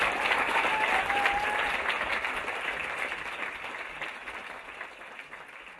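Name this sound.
applause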